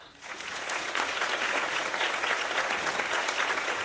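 Audience applauding: clapping starts about half a second in, builds within a second and then carries on steadily.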